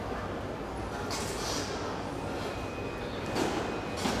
Lübeck airport, departure hall - security processing line
recorded around security lines. you can hear the crates with hand luggage being pushed on steel spools along the security tables. since the departure hall in Lübeck is only a huge tent sounds of roaring plane engines pour through the walls.
Lübeck Airport (LBC), Lübeck, Germany